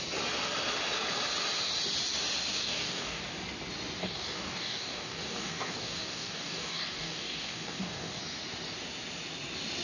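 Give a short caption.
Durango & Silverton K-36 steam locomotive No. 481 backing slowly, hissing steam steadily with four long, louder blasts of steam.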